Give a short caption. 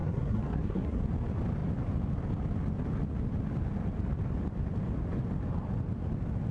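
Wind rushing over a helmet-mounted camera's microphone on a moving motorcycle, with the KTM RC390's single-cylinder engine faintly underneath.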